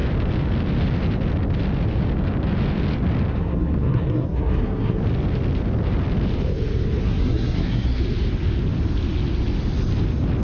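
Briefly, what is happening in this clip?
Wind and road noise from a car driving on wet roads: a steady, deep rushing noise with no breaks, heaviest in the low end.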